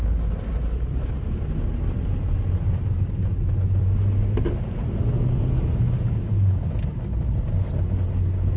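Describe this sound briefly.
Mazda 323F being driven, heard from inside the cabin: a steady low drone of engine and road rumble.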